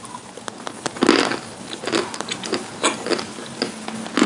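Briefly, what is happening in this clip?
Crunchy bites and chewing of dry lumps of edible clay.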